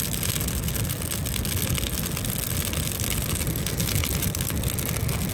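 Wood campfire burning, crackling with frequent small sharp pops over a steady low rumble.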